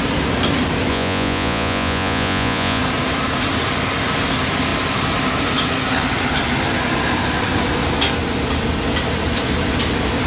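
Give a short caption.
Chopped peppers, flatbread and sausages sizzling on a commercial flat-top griddle, with metal tongs clicking and scraping on the steel plate now and then, over a steady background hum.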